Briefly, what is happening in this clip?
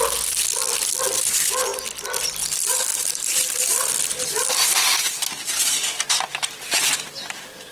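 Plastic wrap crinkling and rustling as it is handled around dyed hard-boiled eggs, in irregular bursts.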